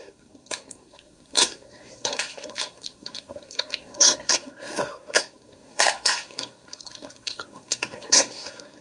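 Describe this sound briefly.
Close-miked eating of river snails (tharoi) in curry: short, sharp sucking slurps as the snails are drawn out of their shells, coming irregularly, with chewing in between.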